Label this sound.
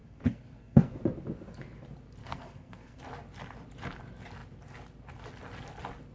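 fork stirring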